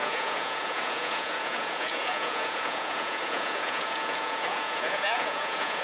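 Burning building: a steady hiss with scattered sharp crackles and pops, over a faint steady high whine.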